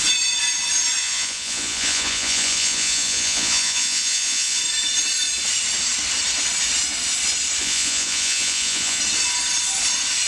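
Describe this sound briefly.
Freight train of open gondola wagons rolling past: a steady rumble and clatter of steel wheels on the rails, with high-pitched squealing tones from the wheels.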